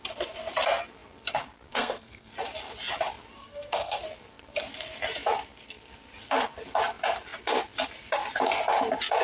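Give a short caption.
Spoon stirring semolina and curd in a plastic bowl: irregular soft knocks and scrapes against the bowl, coming in quick clusters.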